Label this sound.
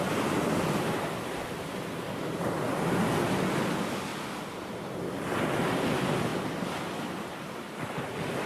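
ocean waves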